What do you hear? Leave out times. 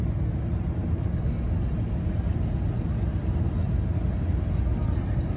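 Classic cars and trucks driving slowly past one after another, their engines making a steady low rumble.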